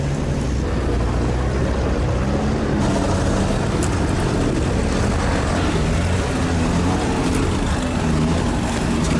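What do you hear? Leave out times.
SHERP all-terrain vehicle's Kubota four-cylinder diesel running steadily as the vehicle drives, its engine note rising and falling with the throttle.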